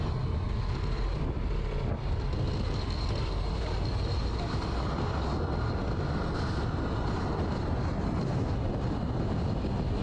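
Small motorcycle riding at a steady speed, heard from the rider's camera: a steady low rumble of wind on the microphone over the running engine.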